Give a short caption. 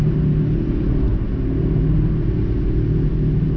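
Car driving on a wet road, heard from inside the cabin: a steady low engine and tyre rumble whose hum shifts in pitch now and then, with a hiss of tyres on wet tarmac.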